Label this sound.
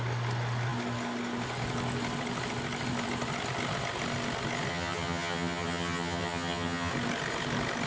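milling machine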